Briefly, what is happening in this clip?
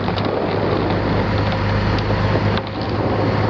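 Heavy diesel engine, such as a self-propelled modular transporter's power pack, running steadily as a constant hum; its note shifts to a different pitch a few times.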